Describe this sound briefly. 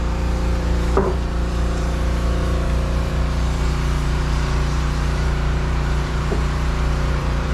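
Hammer striking metal with a ringing clink, as the crew work a boat propeller loose from its shaft: a couple of single blows.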